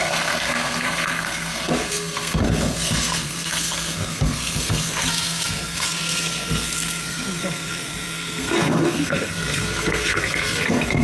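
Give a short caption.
Kitchen tap running into a stainless steel sink while things are rinsed by hand, with scattered knocks and clinks of a bowl and a glass jar against the sink.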